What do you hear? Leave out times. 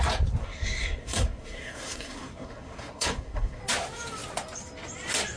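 Irregular sharp knocks and clicks mixed with short scraping noises, from hand work with cement and plastering tools.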